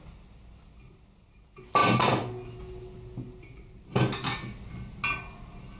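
A Harley Twin Cam aluminium crankcase half knocking against the steel bed and blocks of a hydraulic press as it is set down and turned: two loud metallic clunks about two seconds apart, the first ringing briefly, then lighter clinks near the end.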